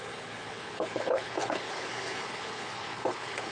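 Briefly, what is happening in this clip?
Handling noise from a handheld camera.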